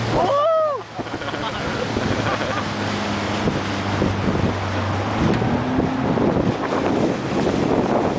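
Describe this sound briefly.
Wind buffeting the microphone and water rushing past a moving motorboat.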